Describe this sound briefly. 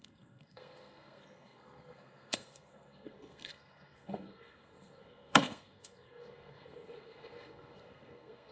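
Bean bags landing on a wooden cornhole board.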